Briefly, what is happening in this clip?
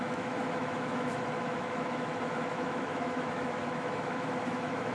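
American Pacemaker engine lathe running under power, its 10-horsepower drive and headstock gearing giving a steady mechanical hum with a constant tone.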